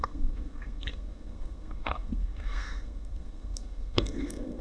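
Close-miked soft mouth sounds: a scattering of small wet clicks and lip smacks, with a soft breathy exhale about two and a half seconds in, over a low steady hum.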